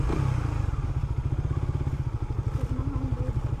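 Motorcycle engine running at low revs as the bike rolls slowly, a steady rapid putter of even exhaust pulses.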